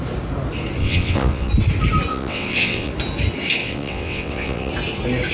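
Metallic clinking and rattling, with a few heavy low thumps about one and a half seconds in.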